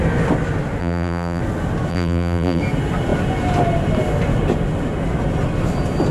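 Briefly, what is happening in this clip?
JR West 521 series electric train braking into a station and slowing to a stop.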